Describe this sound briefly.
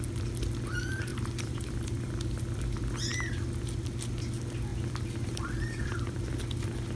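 Young kittens meowing.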